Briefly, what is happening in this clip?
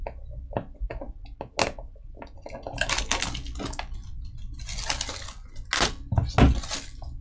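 Cardboard boxes and a tin of hockey card packaging being opened and handled: a string of irregular thunks and clicks with crunching and rustling between them.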